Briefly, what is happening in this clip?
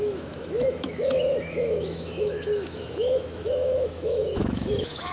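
Several birds chirping and twittering.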